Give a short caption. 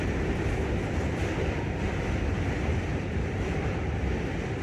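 An R46 subway car running along the line, heard from inside the car: a steady rumble of wheels on the rails and the car in motion.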